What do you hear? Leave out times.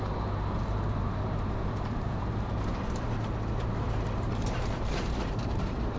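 Steady road and engine noise inside a motorhome driving on a freeway, the engine's low hum shifting in pitch now and then.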